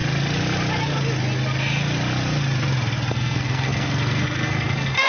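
A bus engine idling steadily amid the voices of a crowd. The engine sound cuts off suddenly just before the end, and shouting voices take over.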